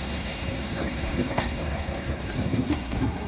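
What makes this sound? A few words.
train air system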